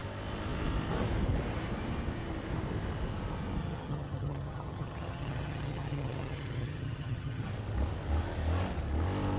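Yamaha TT-R250 dirt bike's single-cylinder four-stroke engine running under load, its note rising and falling as the throttle opens and closes through the corners, over a steady rush of wind and track noise.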